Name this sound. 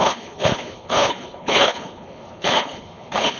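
air tool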